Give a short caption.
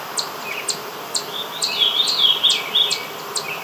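Outdoor birdsong.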